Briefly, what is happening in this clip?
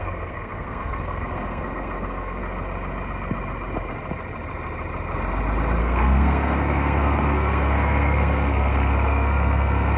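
John Deere 4010's six-cylinder diesel engine running with a steady low throb.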